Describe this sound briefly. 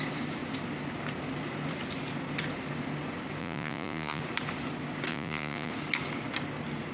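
Scattered small clicks and crackles of thin set chocolate pieces snapping apart and aluminium foil crinkling under the hands, over a steady low hum and hiss.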